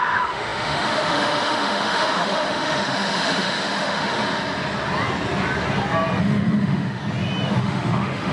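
Busy outdoor crowd ambience: a steady rushing noise with indistinct voices, and a low rumble that grows stronger about six seconds in.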